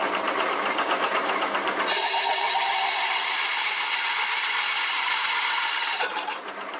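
A 1¾-inch carbide-tipped hole saw in a milling machine cutting into 7075 aluminium plate, with no centre hole to guide it. The cut starts as a steady rhythmic grinding, then about one and a half seconds in it turns much louder and higher-pitched for about four seconds before easing back.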